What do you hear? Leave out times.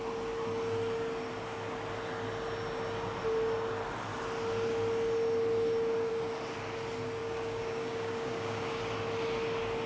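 Bosch GAS 15 PS 1,100 W wet/dry extractor running with a steady whine while its floor nozzle, fitted with a squeegee insert in place of the brush, is drawn over a wet surface sucking up water.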